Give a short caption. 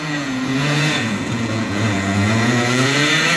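Go-kart engine revving up and dropping back again and again as the kart accelerates and slows between slalom cones.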